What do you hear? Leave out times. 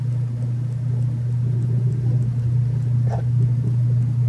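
Scattered light clicks and ticks of a hand screwdriver and small screws working in the TurtleBot3's black plastic chassis plates.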